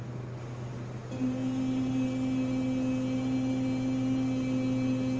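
A woman's voice holding one long, steady sung note (healing toning), starting about a second in. A low steady hum runs underneath.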